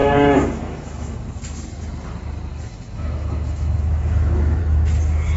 Sound effects > Animals
Livestock - Various; Pig, Cow, Goat, and Sheep
Various livestock vocalizing; 2nd to last bleat is a goat, and the very last bleat is a sheep; recorded with an LG Stylus 2022.